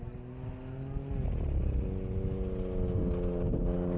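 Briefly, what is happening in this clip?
A vehicle engine running at a steady pitch.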